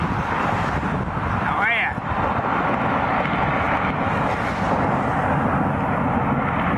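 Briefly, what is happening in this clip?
Steady, dense road-traffic noise, loud and unbroken.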